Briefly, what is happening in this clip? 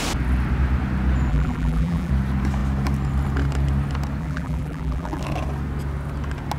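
Outdoor field ambience.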